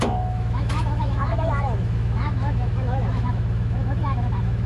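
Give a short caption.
An engine idling steadily with a low hum.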